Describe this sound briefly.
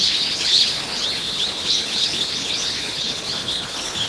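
Many small birds chirping together in the forest: a dense, overlapping chatter of short high calls that never lets up, over a faint background hiss.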